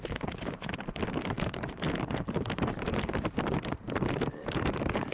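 Loud, rough crackling rustle of handling and wind on the camera's microphone, with a few brief dips.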